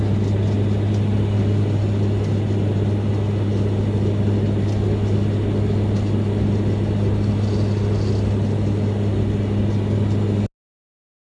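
Turboprop airliner's engine and propeller droning steadily, heard inside the passenger cabin, with a deep hum and a tone an octave above it; the propeller spinner is broken from a bird strike but the engine keeps running. The sound cuts off suddenly near the end.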